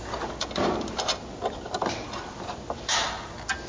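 Light metal clicks and a brief rustle from hands fitting a steel mounting bracket and its bolt, washer and flange-nut hardware. The clicks are scattered and irregular, with a short swish about three seconds in.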